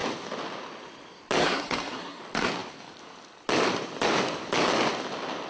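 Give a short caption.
A 114-shot category 3 fireworks cake with 25 and 30 mm tubes firing shot after shot.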